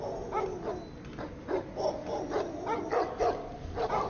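Hounds barking faintly: a run of short barks.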